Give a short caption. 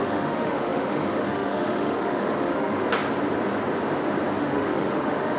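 Laminar flow hood's blower fan running with a steady hum. A few light clicks of glassware and tubes being handled.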